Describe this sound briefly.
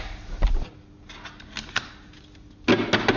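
Desktop comb binding machine worked by hand: its lever and the plastic binding comb clacking and rattling as laminated pages are fitted onto the comb teeth.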